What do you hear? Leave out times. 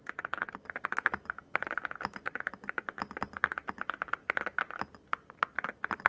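Fast, steady typing on a Zoom75 mechanical keyboard with WS Morandi linear switches and white alumina-ceramic Cerakey keycaps. The keystrokes come in dense runs broken by a few short pauses, with the low, thocky keystroke sound of the ceramic caps.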